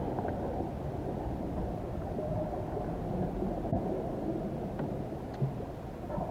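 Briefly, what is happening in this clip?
Muffled underwater sea noise heard through an action camera's waterproof housing on a crab trap on the seabed.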